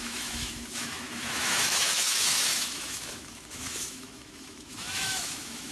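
Leafy branches rustling and swishing as someone works through dense bush gathering leaves, in uneven swells, loudest about one and a half to two and a half seconds in.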